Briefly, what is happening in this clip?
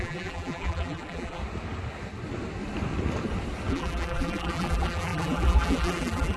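Diesel engine of heavy earthmoving machinery running under load.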